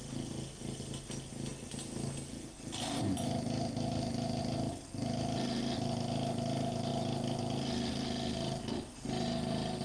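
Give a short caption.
Strela free-piston thermoacoustic engine running, its spring-returned piston shuttling rapidly in the glass tube with a steady mechanical hum.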